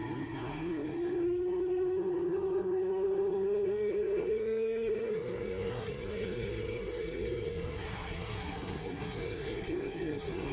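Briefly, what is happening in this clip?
Onboard sound of a racing sport bike's engine held high in the revs at speed, its pitch sagging and climbing slowly as the rider works through the corners.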